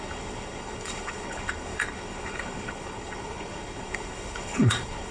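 Small metal parts of a baitcasting reel clicking and ticking faintly as the frame and side plate are handled, with one louder thump near the end.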